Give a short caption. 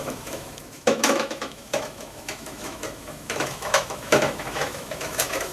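Plastic clicks, knocks and rattles as the parts of a Kitfort KT-581 stick vacuum are handled and fitted back together, with a few sharper clicks; the vacuum's motor is not running.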